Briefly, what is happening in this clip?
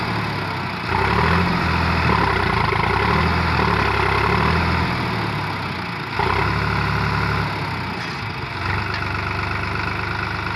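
Sonalika DI-35 RX tractor's diesel engine working hard while the tractor, stuck in loose sand, tries to pull a fully loaded sand trolley.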